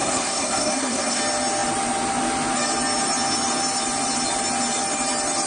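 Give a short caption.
SCM Morbidelli CX100 CNC machining centre running, its spindle cutting a white panel: a steady high whine of several fixed tones over a constant hiss.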